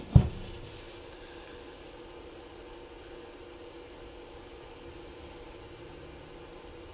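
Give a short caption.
Breville air fryer oven running, a faint steady hum.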